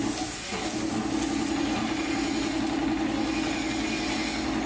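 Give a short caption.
Steady drone of an air compressor running, under the hiss of a gravity-feed spray gun spraying a clear coat.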